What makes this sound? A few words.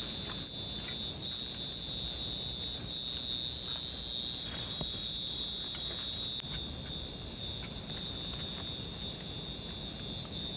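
insects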